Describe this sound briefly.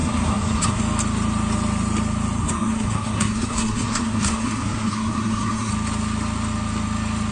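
Captain 280 4WD compact tractor's diesel engine running steadily under load, driving a rear-mounted rotavator that is tilling the soil.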